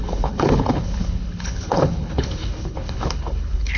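Plastic filler caps on a Case IH Puma tractor's step-side tanks being handled: three sharp clicks and knocks about a second apart, over a low steady hum.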